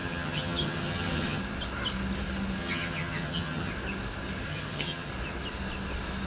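Outdoor ambience: small birds chirping here and there over a steady low hum.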